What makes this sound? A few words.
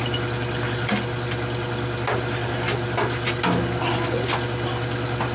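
rooster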